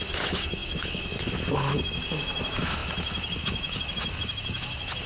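Steady chirring of night insects, with scattered sharp clicks and crackles from the papery comb of a hornet nest being cut with a knife and handled.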